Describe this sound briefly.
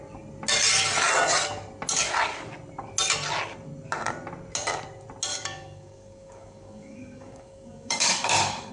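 Metal ladle stirring a watery curry in a metal kadai, scraping and clinking against the pan in irregular strokes.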